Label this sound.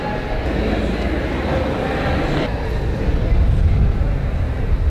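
ambient rumble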